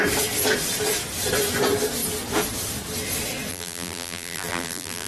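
Fingers scraping wet ground spice paste off a flat stone grinding slab: a run of short scrapes and light ticks, sparser in the second half.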